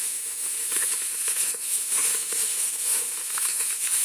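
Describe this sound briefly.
Plastic crinkling and rustling as a hand wrapped in a plastic bag squeezes small coconut milk packets empty, an irregular crackle throughout.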